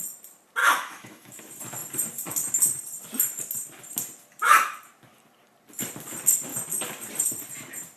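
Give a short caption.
Two dogs playing.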